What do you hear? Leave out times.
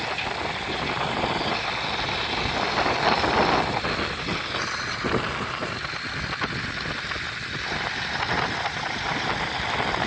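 Wind buffeting the phone's microphone: a steady rushing noise that rises and falls in gusts.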